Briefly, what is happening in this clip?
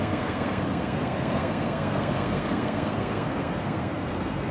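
Sea surf washing and breaking over shore rocks: a steady rush of waves.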